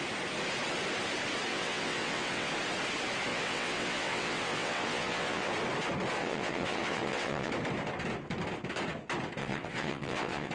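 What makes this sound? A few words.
fireworks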